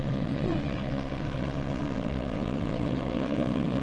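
Motorboat engine running steadily at speed as the boat passes on the river, a continuous even drone.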